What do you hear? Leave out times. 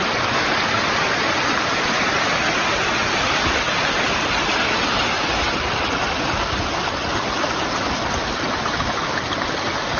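Small forest creek rushing over rocks and a little falls, a steady, unbroken rush of water.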